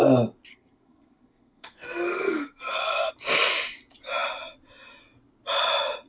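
A man's pained breathing as he suffers the burn of ghost pepper chips: a short groan at the start, then, after a pause, five sharp gasping breaths over about four seconds.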